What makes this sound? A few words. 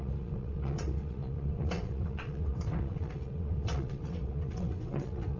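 washing machine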